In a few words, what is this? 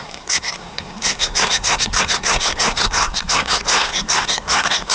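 wood rasping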